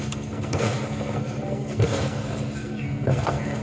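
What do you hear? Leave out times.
Popcorn being scooped off a metal popcorn-machine tray and tipped into a plastic bag.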